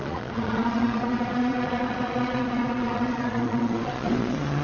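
Tour bus engine running with a steady pitched whine. The whine glides and settles lower about four seconds in.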